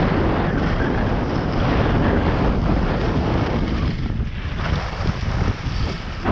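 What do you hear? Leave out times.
Wind rushing over the microphone of a camera carried by a skier moving downhill, mixed with the hiss of skis sliding over packed snow. The noise is loud and steady.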